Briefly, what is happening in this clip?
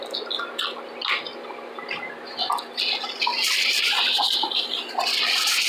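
Close-up chewing of fried shrimp: scattered short wet mouth clicks and smacks.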